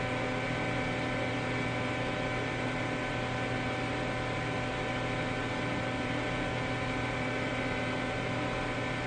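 Steady electrical hum and hiss, with several constant tones layered over it and no other sound.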